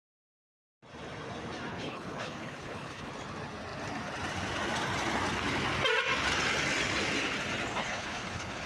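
After about a second of silence, heavy diesel tipper trucks and a tractor-trailer drive past on a rough gravel road. Their engines and tyres make a steady noise that grows louder toward the middle, and a horn toots briefly about five and a half seconds in.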